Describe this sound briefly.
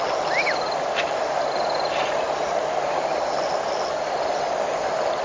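Outdoor bush ambience: a steady rushing wash with insects chirping in short, evenly repeated pulses and a few brief bird chirps scattered through, over a faint steady hum.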